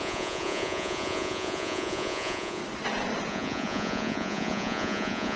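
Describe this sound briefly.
Steady hum of workshop machinery, with occasional sharp metallic clinks as wire hooks and metal tractor air filter housings are hung on a rack's metal bars.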